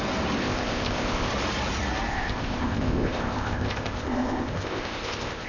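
Heavy splashing and churning water as bull hippopotamuses fight in a river, with a few short low calls from about three seconds in.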